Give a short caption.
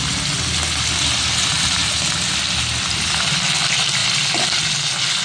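Prawns sizzling steadily in hot oil in a well-seasoned Calcutta kadai, freshly dropped in to fry.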